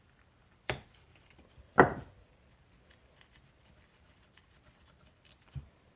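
A sharp knock, then a louder one with a short ring about two seconds in, as a screwdriver and carburetor parts are handled and set down on a wooden workbench, followed by two light clicks near the end.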